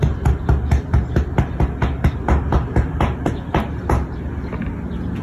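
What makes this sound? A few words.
cat licking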